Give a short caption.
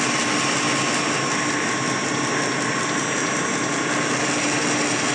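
Sigma crankshaft belt-polishing machine running, its abrasive belts polishing the journals of a turning crankshaft: a steady machine hum with a constant tone.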